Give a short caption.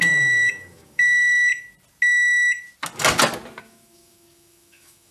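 Microwave oven finishing its cycle: the running hum winds down and falls in pitch.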